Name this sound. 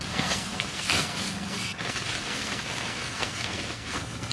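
engine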